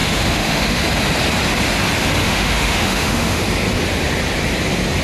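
Mountain stream rushing, a steady, even hiss of running water.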